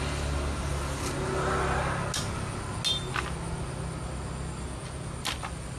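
Cut branches and twigs being handled and dragged through grass, a faint rustling broken by four sharp snaps or knocks, the loudest about two seconds in and the last near the end.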